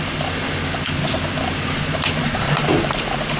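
Oriental shorthair cat biting and chewing chive stalks: a few sharp, crunchy clicks, two loud ones about a second apart, then a quicker cluster of smaller ones near the end.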